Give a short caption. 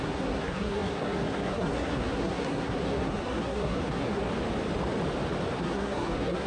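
Mountain stream water rushing steadily over rocks.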